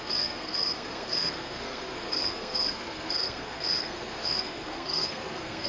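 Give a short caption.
An insect chirping steadily outdoors at night.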